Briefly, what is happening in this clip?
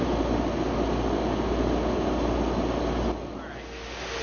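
Steady rumbling background noise that holds an even level throughout, with no distinct events.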